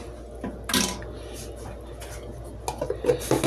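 A spoon clinking against a glass bowl of melting chocolate: one sharp clink about half a second in, then a few lighter knocks near the end.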